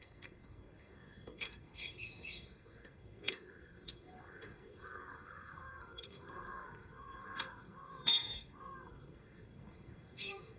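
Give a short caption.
Scattered metallic clicks and clinks as the gear-shift linkage of a Bajaj Dominar 400 is worked loose and removed by hand.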